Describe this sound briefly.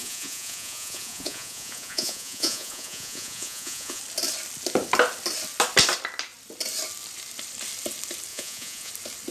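Sliced onions sizzling in hot oil in a metal karahi.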